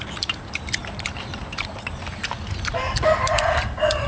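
A rooster crowing once, a drawn-out crow starting about three seconds in, over light clicking of snail shells being handled on a plate.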